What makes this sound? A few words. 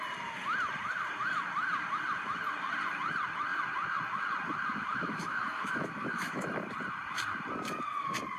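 siren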